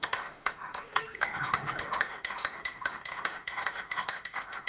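Steel spoon stirring custard powder into cold milk in a glass tumbler, clinking rapidly and irregularly against the glass.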